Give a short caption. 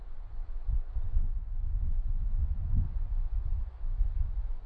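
Wind buffeting the microphone with an uneven low rumble while a narrowboat cruises up and passes close alongside.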